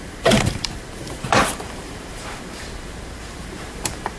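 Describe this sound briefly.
Scattered sharp clicks and knocks, about a dozen at uneven intervals, from handling glass-fronted snake enclosures and metal feeding tongs.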